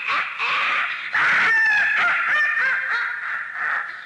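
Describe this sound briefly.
High-pitched witch's cackling laugh, a rapid run of pulses that starts suddenly.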